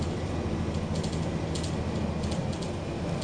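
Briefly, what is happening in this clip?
Cummins ISL inline-six diesel engine of a NABI 416.15 transit bus, heard from the rear seats close to the rear-mounted engine: a loud, steady low drone with shifting low tones. Short rattles and clicks from the bus body come through now and then.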